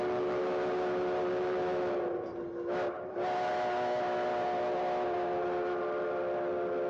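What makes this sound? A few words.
train whistle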